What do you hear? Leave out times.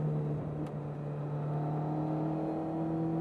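Suzuki Hayabusa inline-four motorcycle engine in an MK Indy kit car, heard onboard, climbing slowly in revs under acceleration.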